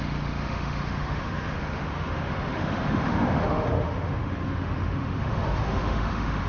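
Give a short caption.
Road traffic: a steady rumble of engines, with motorcycles and three-wheeled auto-rickshaws passing several times.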